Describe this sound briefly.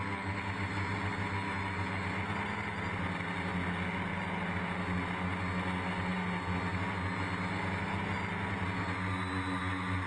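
Quadcopter's electric motors and propellers running steadily, heard close up from a camera mounted on the frame.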